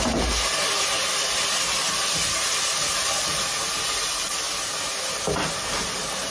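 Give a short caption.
Onion and carrot frying in a pan, a steady sizzle, with a few knocks and clatters from utensils or food going in. The loudest knock.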